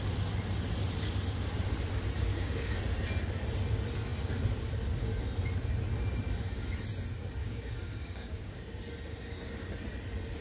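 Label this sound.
freight train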